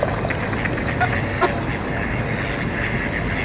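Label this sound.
duck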